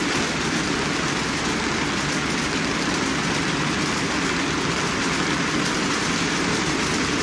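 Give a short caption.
HO-scale model train running on its track: a steady rolling hiss of the reefer cars' wheels on the rails.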